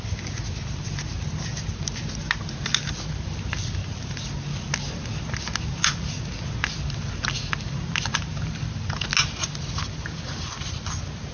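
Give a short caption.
Scattered small clicks and taps of a screwdriver against the screws and body of a Shimano spinning reel as its body screws are turned and the reel is handled, a few sharper than the rest, over a low steady hum.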